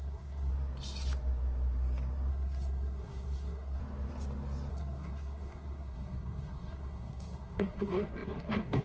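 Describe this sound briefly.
Handling noise of wooden craft slats and a plastic glue bottle on a tabletop: light rubbing and scattered small clicks.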